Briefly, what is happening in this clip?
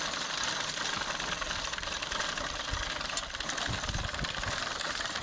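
Horse-drawn sickle bar mower cutting pasture grass: a steady, fast clatter of the reciprocating cutter knife and its ground-driven gearing, with occasional low thumps.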